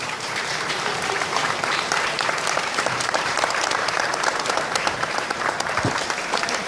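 Crowd applauding, a dense patter of hand claps that swells over the first couple of seconds and thins out near the end.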